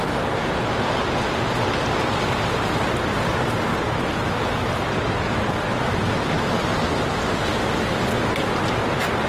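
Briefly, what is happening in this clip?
Sea surf washing against a rocky shore, a steady rushing noise.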